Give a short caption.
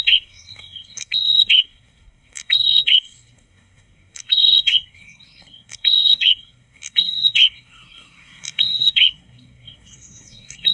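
Caged prenjak calling.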